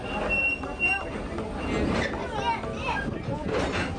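Steady rumble of an open tour-train car rolling along its track, with people's voices talking over it.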